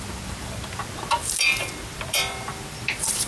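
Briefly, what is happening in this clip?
Scattered light clicks and metallic clinks of small tools and objects being handled and set down, irregular and a dozen or more in all.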